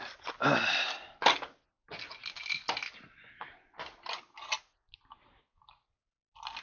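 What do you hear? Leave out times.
Hand rummaging through containers of loose screws.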